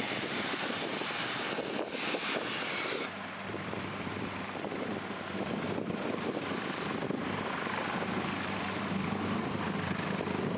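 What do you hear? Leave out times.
AgustaWestland AW139 helicopter taking off and climbing away: its twin turbine engines and main rotor run at full power with a steady rush and a thin high whine.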